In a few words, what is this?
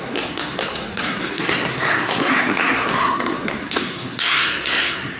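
audience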